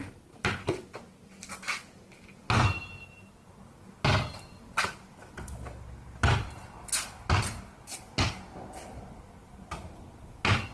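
A basketball bouncing and striking hard surfaces: a string of irregular thuds, the loudest about three seconds in with a short ring after it.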